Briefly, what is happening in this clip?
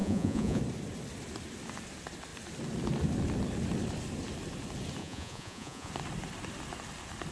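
Heavy rain pouring steadily while thunder rumbles roll in again and again.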